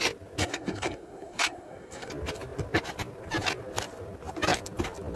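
Kitchen knife chopping mushrooms on a cutting board: irregular taps of the blade striking the board, the loudest about one and a half seconds in.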